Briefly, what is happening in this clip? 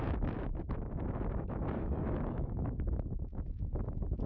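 Wind buffeting the camera microphone: a loud, steady low rumble broken by irregular gusts.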